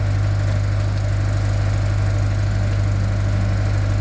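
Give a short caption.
Tractor engine running steadily at constant speed, driving the hydraulic pump of a PTO-powered backhoe while it digs. Scattered cracks and clicks come from the bucket tearing through soil and roots.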